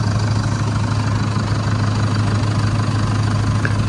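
Engine of an off-road rally pickup idling steadily: a constant low drone with no revving.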